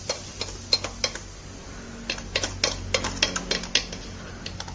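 A metal spoon clinking and scraping against a stainless steel bowl: irregular taps, quickest about two to four seconds in, as the spoon scoops from the bowl.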